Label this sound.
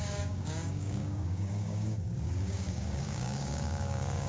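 car engine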